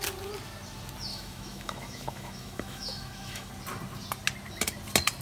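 Short, high-pitched animal chirps falling in pitch, repeating about once a second, with a few sharp clicks near the end.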